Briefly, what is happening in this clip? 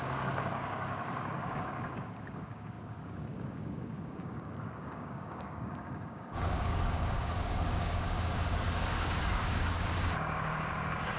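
Pickup truck carrying a camper, driving on a snowy gravel forest road: first its engine and tyres as it comes past.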